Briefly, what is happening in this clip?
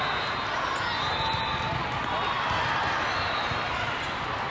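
Indoor volleyball in a large, echoing hall: volleyballs being struck and bouncing amid a constant crowd din, with short high whistle blasts coming again and again from the courts. Players and spectators shout and cheer through it.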